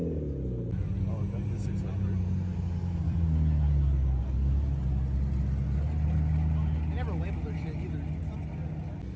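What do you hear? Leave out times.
Nissan GT-R's twin-turbo V6 passing close at a crawl.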